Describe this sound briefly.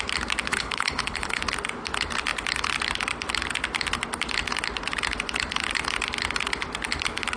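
Fast typing on a custom mechanical keyboard: a KBDFans Tiger80 with Zenclack Turbulence tactile switches on a polycarbonate plate, gasket-mounted, with GMK keycaps and a tape mod.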